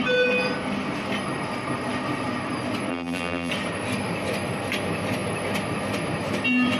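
High-speed film label cutting machine running with a steady mechanical whir. A pitched tone pulses about three times a second at the start and again near the end, and a few short clicks sound in between.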